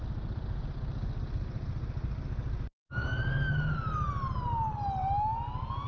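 A vehicle engine runs with a low rumble. After a sudden break about halfway through, an emergency vehicle's siren wails over it, its pitch falling slowly for about two seconds and then rising again.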